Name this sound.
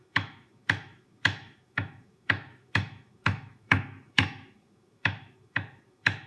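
knocking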